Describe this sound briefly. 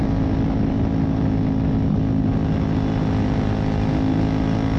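Racing go-kart's single-cylinder engine running hard, heard from on board.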